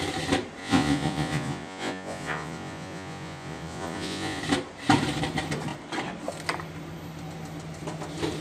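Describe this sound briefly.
Uchida Aerocut One card cutter/creaser running.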